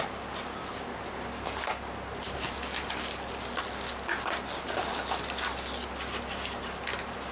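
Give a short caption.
Scattered crinkles and light clicks from packaging being handled: a plastic bag of dice and cardboard boxes being moved about, with pauses between the sounds.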